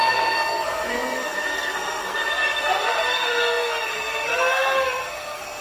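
A sustained drone of several held tones, like a chord. In the second half a high pitched line, voice-like, slides up and down above it.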